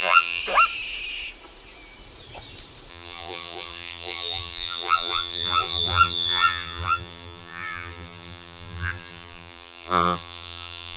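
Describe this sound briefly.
Plains zebra calling.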